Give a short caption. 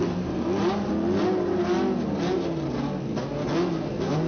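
Engines of several classic racing cars running at idle and being blipped, their revs rising and falling.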